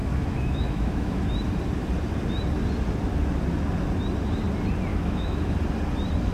via Santa Maria, Parabiago (Milan), zona industriale
Zona industriale, ditta Plastigreen
Nerviano Milan, Italy, 27 May